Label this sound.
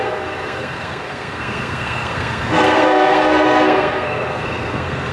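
train horn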